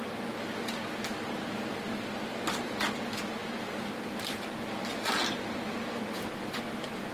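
A small dog tearing and crinkling paper packaging with its mouth: a scattering of short, sharp rips and rustles, the loudest and longest about two-thirds of the way in, over a steady low background hum.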